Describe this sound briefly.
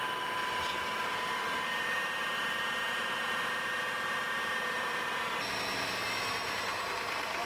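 International Harvester 1086 tractor's turbocharged six-cylinder diesel engine running steadily at low speed as the tractor is driven.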